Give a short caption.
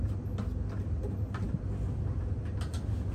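Scattered clicks, clinks and knocks of metal parts and wiring being handled inside the opened base of a clothes dryer, over a steady low rumble.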